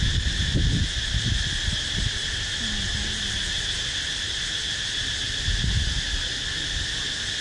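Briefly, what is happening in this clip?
Steady, unbroken chorus of insects in the background, high and droning.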